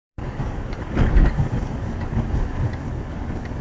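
Car driving on a wet road heard from inside the cabin: a steady low rumble of engine and tyre noise, with a louder swell about a second in. It opens with a split second of dead silence.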